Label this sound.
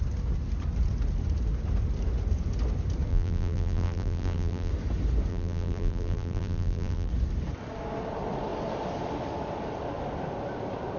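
vehicle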